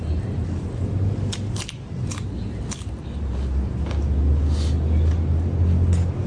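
Close-up eating sounds: sharp crunches and clicks from biting and chewing raw cucumber and spicy salad, with breath blown out through pursed lips against the chili heat. A steady low hum runs underneath and grows stronger about halfway through.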